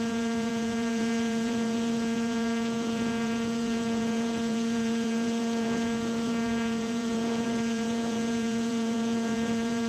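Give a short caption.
A steady hum held at one constant pitch, with a ladder of overtones above it, under a faint rush of air noise. It never changes in pitch or loudness.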